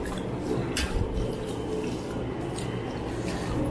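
Eating sounds: mouths chewing and fingers working food on steel plates, with a few small clicks of fingers against the metal over a steady low room hum.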